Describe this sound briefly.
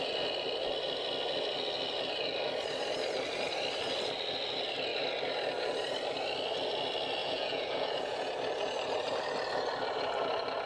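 RC scale CAT 963D track loader driving and working its bucket. Its electric drive and gears whine, rising and falling in pitch as it speeds up and slows, over a steady rattling diesel engine sound from a model sound module.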